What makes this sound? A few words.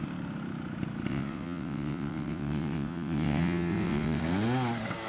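motorcycle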